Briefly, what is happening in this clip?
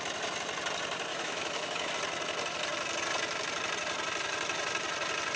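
Old Kubota walking (hand) tractor's single-cylinder diesel engine running steadily under load, pulling cage wheels through the mud of a flooded rice paddy.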